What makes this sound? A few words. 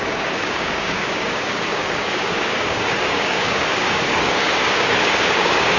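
model train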